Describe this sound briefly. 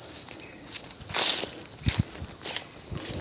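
Footsteps of a hiker walking up a forest trail, irregular soft thuds.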